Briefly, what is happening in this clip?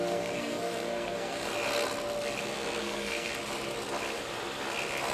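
Multi-spindle clog-hollowing machine running, its rotating bits boring out the insides of wooden clogs: a steady mechanical hum made of several even tones, with short bursts of cutting noise as the bits bite into the wood.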